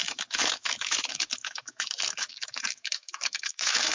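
Foil trading-card pack wrappers crinkling and tearing as packs are opened by hand: a dense, irregular run of crackles.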